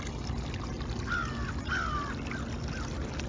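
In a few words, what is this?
creek water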